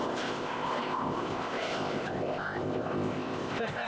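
Helicopter flying overhead, its steady engine and rotor noise mixed with the voices of a nearby crowd.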